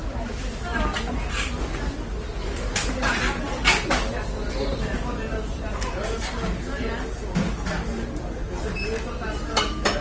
baltic sea, night ferry, duty free shop
recorded on night ferry trelleborg - travemuende, august 10 to 11, 2008.